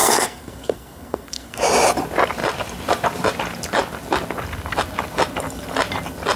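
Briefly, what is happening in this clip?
Close-miked eating of Korean cold noodles (naengmyeon) and spicy kimchi.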